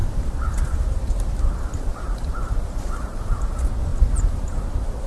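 Outdoor ambience of a low, constantly fluctuating rumble, with distant birds giving a string of short calls every half second or so and a few high chirps.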